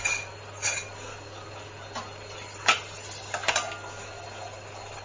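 A few light clinks of a metal spoon against the dish while chocolate glaze is spooned onto a cake, the sharpest about two and a half seconds in, over a steady low hum.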